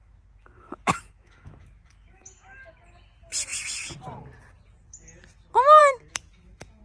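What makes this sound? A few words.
kitten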